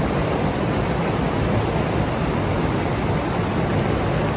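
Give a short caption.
Rushing stream water, a loud, even wash of noise that holds steady throughout.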